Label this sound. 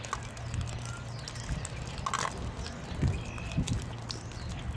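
ambience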